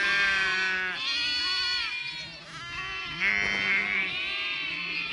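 Ewes and lambs bleating in a flock, with several long calls overlapping one another.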